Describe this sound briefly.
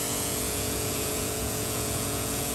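Pressure washer running.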